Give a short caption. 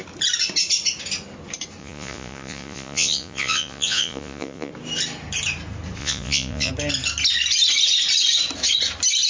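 African lovebirds calling: short high-pitched squawks and chirps come in scattered bursts.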